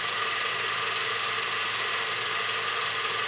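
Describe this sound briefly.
Steady machine-like hum over an even hiss, with a few constant high tones held throughout and no change in level.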